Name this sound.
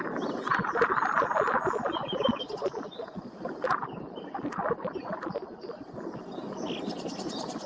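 birds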